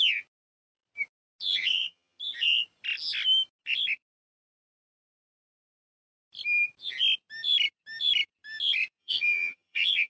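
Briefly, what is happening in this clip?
Black-collared starling calling.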